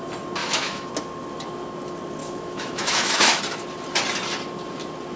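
A foil-covered baking dish of chicken being taken out of an electric oven and set on the counter: a few scrapes, knocks and rustles, the loudest about three seconds in, over a faint steady hum.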